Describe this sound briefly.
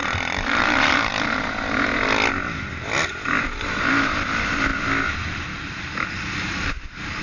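Dirt bike engine revving up and down through the gears on a motocross track, heard from a helmet-mounted camera with wind buffeting the microphone.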